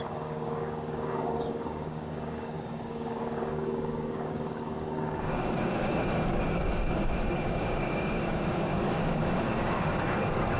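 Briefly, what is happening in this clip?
Cessna 172 Skyhawk's piston engine and propeller running at climb power, a steady hum whose pitch shifts a couple of times.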